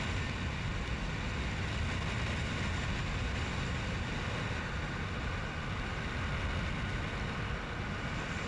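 Steady rush of wind on the microphone while descending under an open parachute canopy, even and unbroken.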